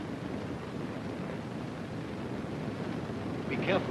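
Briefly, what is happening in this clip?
Steady rushing of a waterfall, swelling a little over time.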